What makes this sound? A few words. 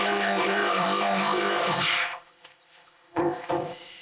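orbital sander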